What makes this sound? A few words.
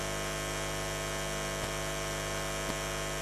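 mains hum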